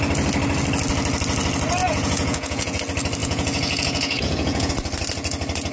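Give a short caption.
An engine running steadily.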